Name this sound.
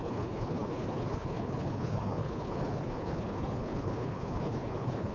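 stream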